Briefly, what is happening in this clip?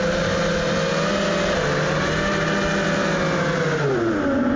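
FPV quadcopter's electric motors and propellers whining steadily, recorded by the onboard camera.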